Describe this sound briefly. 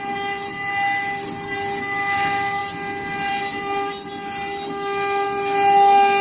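CNC router spindle whining at a steady pitch while its bit carves a relief into a wood panel, with higher, uneven cutting noise that comes and goes.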